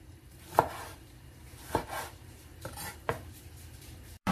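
Chinese cleaver slicing a tomato and knocking on a bamboo cutting board: several separate sharp chops about a second apart. Near the end the sound cuts off and a steady rush of noise begins.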